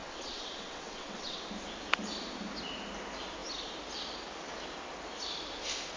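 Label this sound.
ambient noise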